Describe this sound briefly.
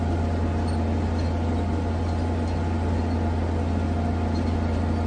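Tractor engine running steadily, heard from just behind the hood, with a deep, even drone that does not change in pitch or level.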